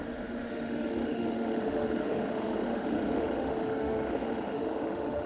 Soundscapes > Urban
Passing Tram 22
city, field-recording, outside, street, traffic, tram, trolley, urban